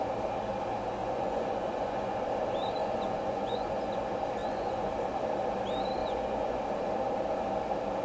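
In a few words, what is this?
eaglet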